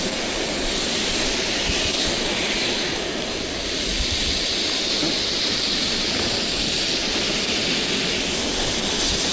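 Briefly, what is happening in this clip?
Marinated fajita meat sizzling steadily as it cooks on a hot surface.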